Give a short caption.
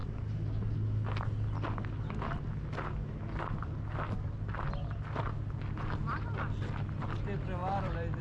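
Footsteps of a person walking on a gravel path over a steady low hum, with people talking in the background.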